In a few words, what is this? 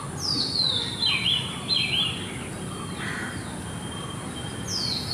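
bird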